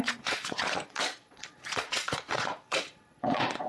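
Tarot cards being handled and laid out on a table: a quick series of sharp snaps and flicks as cards are drawn from the deck and put down. A brief murmured voice comes in near the end.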